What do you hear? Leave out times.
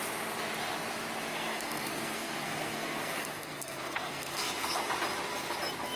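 Bulldozer running and pushing its blade through burned ground.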